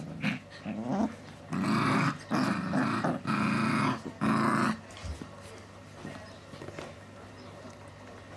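Four-week-old Alaskan Malamute puppies play-fighting, growling and snarling at each other in a string of loud bursts. The growls stop about five seconds in, leaving only quiet scuffling.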